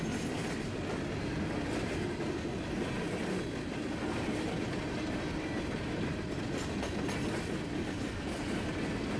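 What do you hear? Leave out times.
Coal hopper cars of a freight train rolling past close by, their steel wheels running on the rails with a steady, unbroken noise.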